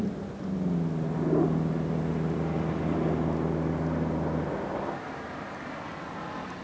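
A vehicle engine running with a steady hum that settles a little lower in pitch about half a second in, then cuts out about four and a half seconds in, leaving a fainter steady rush.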